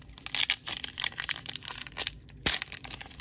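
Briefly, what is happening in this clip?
A 2022 Topps Heritage baseball card pack wrapper being torn open and peeled apart by hand. It goes in several bursts of ripping and crinkling.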